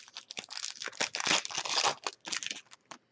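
Crinkling and crackling of a foil trading-card pack wrapper handled along with the cards, a quick, irregular run of crackles that is loudest in the middle and thins out near the end.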